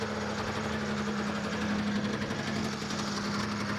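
Snowmobile engine idling steadily while it warms up.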